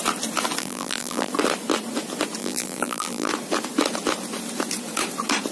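Close-miked crunching of a slate bar being bitten and chewed: a steady run of sharp, irregular crunches and crackles, several a second.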